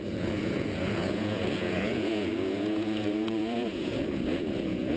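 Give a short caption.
Motocross bike engine revving hard, its pitch climbing and dropping again and again as the rider accelerates, shifts and backs off, heard from a helmet-mounted camera.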